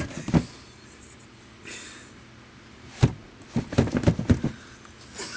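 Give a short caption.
Bumps, knocks and scuffs from a handheld camcorder being pushed under a bed frame.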